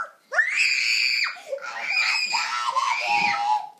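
A child screaming: a high-pitched shriek that starts about half a second in and is held for about a second, followed by more shrieking and shouting.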